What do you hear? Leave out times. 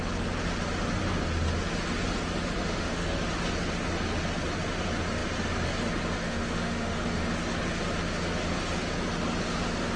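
Hyundai 290LC-9 crawler excavator's diesel engine running steadily under load as it digs and swings rubble.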